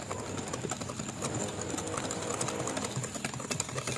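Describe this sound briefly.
Wire whisk beating cake batter by hand in a glass bowl, a fast, steady run of light clicks and scrapes as the wires strike the bowl, while flour and baking powder are mixed into the wet batter.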